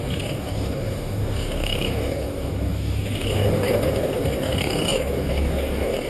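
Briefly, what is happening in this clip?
Ride on a chairlift heard from the chair: a steady low rumble of wind and the running lift.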